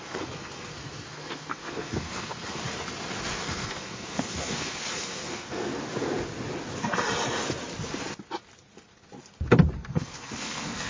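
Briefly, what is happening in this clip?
Black plastic bin bag rustling as it is pulled and handled on a car's back seat.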